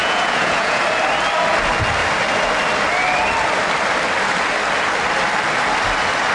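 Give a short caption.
A large concert audience applauding steadily, with cheering voices rising over the clapping.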